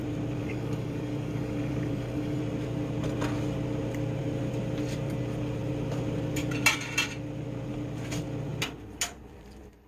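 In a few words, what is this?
appliance hum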